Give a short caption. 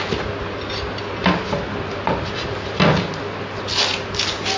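Masking tape being handled and pressed down onto a glass sheet.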